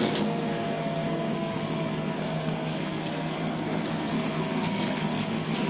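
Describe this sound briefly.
Scania DC9 diesel engine of a Scania OmniCity articulated bus, heard from on board and running steadily at an unchanging pitch.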